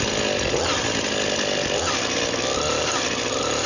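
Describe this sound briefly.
Husqvarna 51 chainsaw's 50cc two-stroke engine running.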